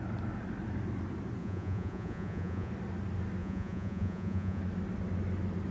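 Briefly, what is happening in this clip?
EL-class diesel locomotives approaching under power with a deep, regularly pulsing engine drone that grows steadily louder as they come closer.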